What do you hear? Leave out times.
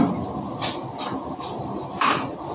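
Kitchen items handled on a counter: scattered, irregular knocks and clicks, with a few sharper knocks standing out.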